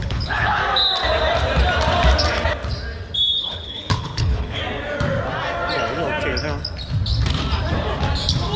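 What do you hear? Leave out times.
Volleyball rally in a gym: players and spectators shouting and cheering, echoing in the hall, with sharp hits of the ball and brief sneaker squeaks on the court floor.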